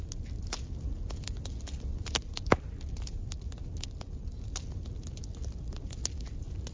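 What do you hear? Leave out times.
Wood fire burning in a fireplace: logs crackling with frequent sharp pops over a low, steady rumble of flame.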